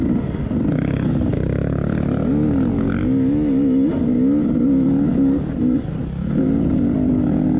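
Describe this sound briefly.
Off-road dirt bike engine ridden hard on a trail, its revs rising and falling constantly with the throttle and gear changes.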